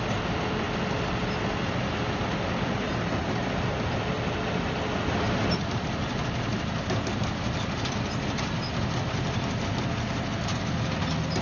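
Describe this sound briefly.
Tractor engine running steadily under load while driving a Claas Liner 4000 four-rotor hay rake.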